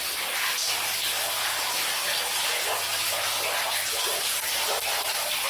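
Steady rush of running water, with a few faint light ticks.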